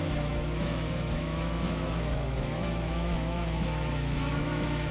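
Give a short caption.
Echo CS-620P two-stroke chainsaw running at high revs, its engine pitch wavering up and down.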